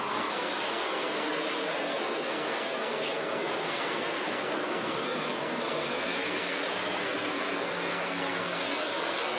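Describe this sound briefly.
Monster truck engines, supercharged V8s, running and revving loudly as the trucks drive the arena course, the engine note rising and falling over a constant roar.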